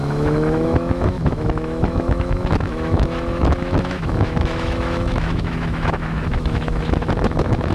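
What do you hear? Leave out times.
Inline-four engine of a 2008 Yamaha R1 through a TOCE aftermarket exhaust, heard on board. The engine note falls as the bike slows, with two short jumps up in pitch along the way.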